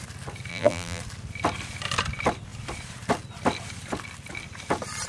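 Peanuts clicking and rattling against each other and the bowl as hands rub them to strip off their red skins, in irregular sharp clicks about one or two a second.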